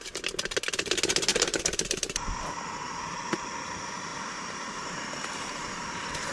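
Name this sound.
gas stove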